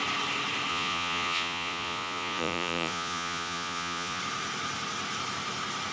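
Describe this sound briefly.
Belt-driven band saw running steadily while it rips acacia boards: a continuous machine hum with a steady high tone.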